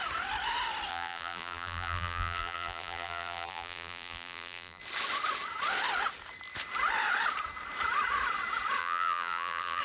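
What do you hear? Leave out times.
WLtoys 12428 RC crawler's electric motor and gearbox whining, rising and falling quickly with the throttle as it crawls over rocks and sand.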